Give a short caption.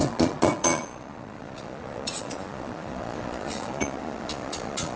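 Hammer tapping a bent metal windshield trim molding on a steel anvil block to straighten it.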